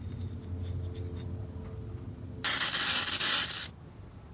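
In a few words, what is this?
spray can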